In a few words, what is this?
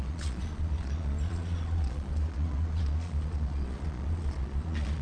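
street ambience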